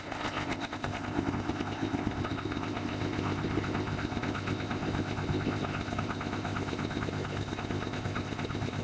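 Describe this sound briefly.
Stationary single-cylinder diesel engine starting up.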